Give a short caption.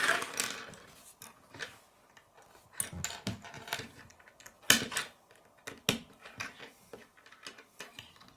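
K'nex plastic rods and connectors clicking as they are snapped together and set down on a wooden tabletop: a string of sharp, irregular clicks.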